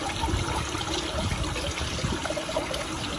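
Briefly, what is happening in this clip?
Pond water trickling steadily, with small splashes from fancy goldfish crowding at the surface.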